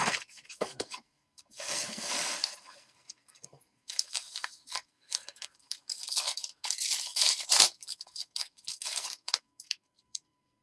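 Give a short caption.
Foil wrappers of jumbo baseball card packs being torn open and crinkled in repeated, irregular bursts of crackling.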